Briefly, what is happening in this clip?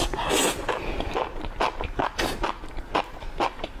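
Close-miked eating sounds.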